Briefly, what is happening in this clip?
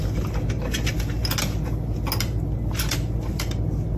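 Scattered light clicks and taps, irregular and faint: a Moluccan cockatoo's claws on the wooden perch and floor among plastic toys.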